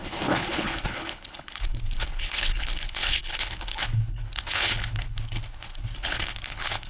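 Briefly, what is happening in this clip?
The shiny foil wrapper of an Upper Deck Stature hockey card pack being torn open and crinkled, in irregular rustling and tearing strokes.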